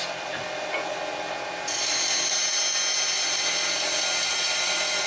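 Bandsaw running faintly with a steady whine as its blade rips a timber tenon.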